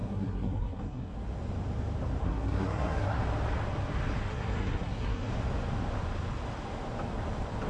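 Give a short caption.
Chevy 3500HD pickup pushing snow with a Boss DXT V-plow.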